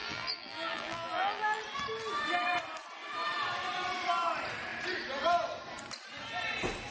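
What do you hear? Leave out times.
A basketball bouncing on a hardwood gym floor during play, with the voices of spectators and players throughout.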